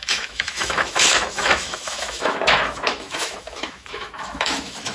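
Pencil scratching on drawing paper in quick, irregular strokes, with some rubbing of the paper on the board.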